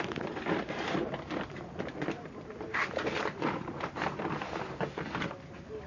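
Plastic bags and a soil sack rustling and crinkling as they are handled, in irregular short crackly bursts, the loudest a little after the middle.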